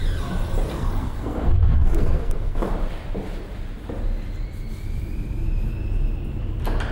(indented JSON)
{
  "title": "Bibliothek des Zentrums für Antisemitismusforschung @ TU Berlin - Enter Bib des Zentrums für Antisemitismusforschung",
  "date": "2022-03-09 13:20:00",
  "latitude": "52.51",
  "longitude": "13.32",
  "altitude": "40",
  "timezone": "Europe/Berlin"
}